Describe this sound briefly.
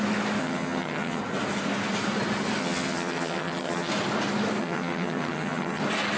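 Heavy machinery running with a steady hum, with irregular bangs and cracks of wood and scrap being knocked about in a salvage yard.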